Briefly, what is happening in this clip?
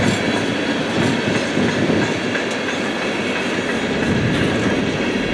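Freight cars rolling past on the rails: wheel and coupler clatter with a thin, steady wheel squeal.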